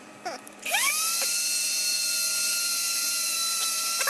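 Dremel variable-speed rotary tool switched on about a second in, spinning up with a quick rising whine and then running at a steady high pitch. A few light clicks near the end.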